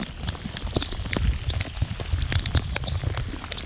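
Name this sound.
rain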